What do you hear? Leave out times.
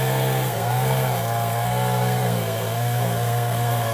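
Two-stroke chainsaw running hard while cutting through the trunk of an old mahogany tree.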